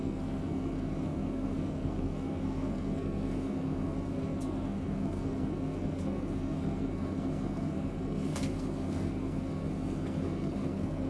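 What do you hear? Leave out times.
Mitsubishi Fuso Aero Midi MK (KK-MK23HH) bus's 6M61 six-cylinder diesel idling steadily while the bus stands still, heard from inside the passenger cabin.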